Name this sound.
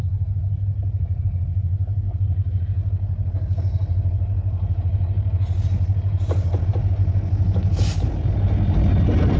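passenger train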